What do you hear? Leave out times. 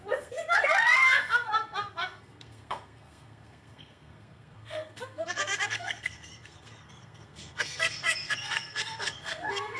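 People laughing hard in several bursts.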